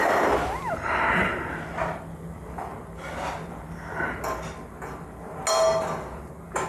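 Wire bird cage door being handled: metal rattles, scrapes and light clinks, with one sharp metallic clank that rings briefly a little before six seconds in and a smaller click soon after.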